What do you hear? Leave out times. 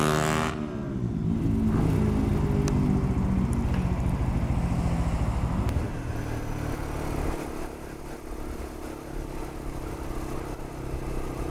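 Lexmoto LXR 125 motorcycle engine pulling away.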